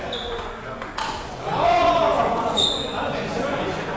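Table tennis balls striking bats and tables across several rallies, with two short high pings, one near the start and one near the end, echoing in a large hall. A voice calls out loudly about two seconds in, over general voices.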